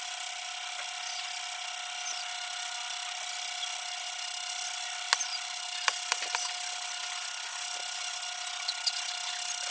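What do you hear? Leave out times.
Kitchen cleaver scraping the skin off a ripe papaya on a plastic cutting board: a steady rasping noise over a constant high hum.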